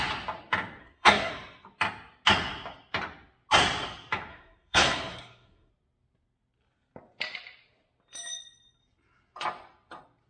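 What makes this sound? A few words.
hammer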